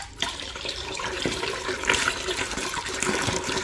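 Coolant pouring and splashing out of a removed BMW B58 stock heat exchanger into a drain bucket, starting about half a second in and running on steadily.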